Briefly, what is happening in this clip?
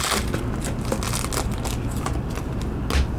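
Trading card pack's wrapper crinkling quietly as it is handled and torn open.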